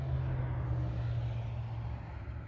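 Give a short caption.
Road traffic on a highway.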